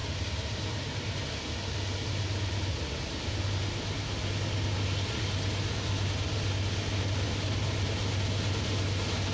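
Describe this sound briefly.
Norfolk Southern freight train led by several GE wide-cab diesel locomotives approaching and drawing alongside: a steady, deep diesel engine drone that grows gradually louder as the train nears.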